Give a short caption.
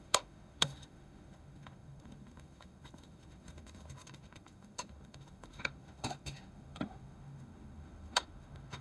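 Metal spoon clinking and tapping against a glass baking dish while icing is spread over cinnamon rolls: scattered sharp clicks, some in quick pairs or threes, over a faint low hum.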